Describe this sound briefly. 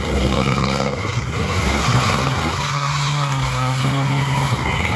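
Several demolition derby compact cars running and revving hard together, their engines overlapping in a loud, uneven drone that rises and falls.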